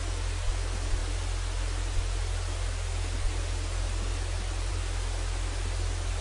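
Loud, steady static hiss with a low hum beneath it, unchanging throughout: electrical noise on the livecam's audio feed.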